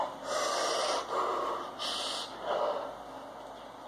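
A person taking a few sharp, hissing breaths through the mouth, the two strongest about half a second in and about two seconds in, from the burn of a spoonful of ghost pepper sauce.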